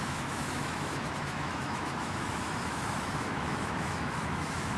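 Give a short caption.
A wipe rubbing and scrubbing along a car's plastic window visor and door trim, a steady hiss with short breaks between strokes. Steady traffic noise underneath.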